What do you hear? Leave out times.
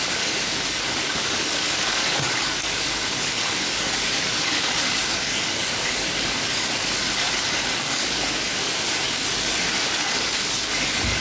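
Water being scooped and poured, splashing steadily into a tub over a plastic crate, with a few brief dull knocks.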